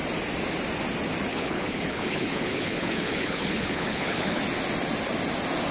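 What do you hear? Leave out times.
Ocean surf breaking, a steady rushing noise with no distinct crashes standing out.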